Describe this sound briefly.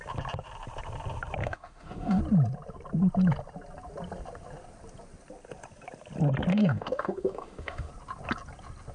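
Underwater, a diver breathing.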